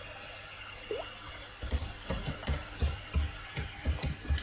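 Typing on a computer keyboard: quiet at first, then a quick run of key clicks from about one and a half seconds in, several a second.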